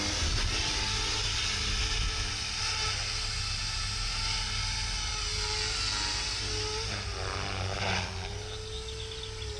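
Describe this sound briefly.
Radio-controlled model helicopter flying, its rotor and motor giving a steady whine whose pitch wavers up and down as it manoeuvres.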